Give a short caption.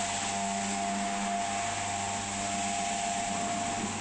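Electric single-disc floor scrubbing machine running steadily as it scrubs a wet marble floor: a steady motor hum over the hiss of the spinning pad.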